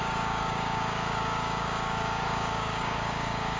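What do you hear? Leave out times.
Small Briggs & Stratton engine on a remote-control tracked mower, running steadily as the machine climbs the ramps.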